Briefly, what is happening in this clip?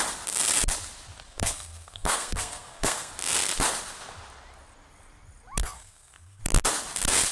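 Fireworks launched from the ground, shooting one shot after another into the sky.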